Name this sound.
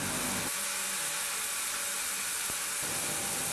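coffee roaster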